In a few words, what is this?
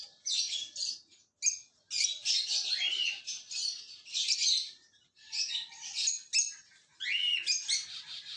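lovebird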